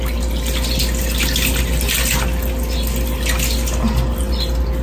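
Water running from a wall tap and splashing through hair into a basin as conditioner is rinsed out, with irregular splashes as hands work the hair.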